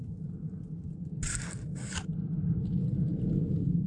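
Someone pushing on foot through dry brush: two short, crackly scrapes of twigs and dry leaves about a second and a half and two seconds in, over a low steady rumble.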